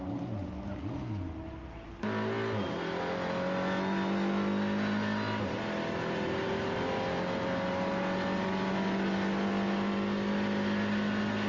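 Audi RS 3 LMS TCR race car's 2.0 TFSI turbocharged four-cylinder engine. It is first heard from trackside, revving up and down. After a sudden jump in loudness about one and a half seconds in, it is heard from inside the cockpit, pulling hard with its pitch slowly climbing, then easing off slightly near the end.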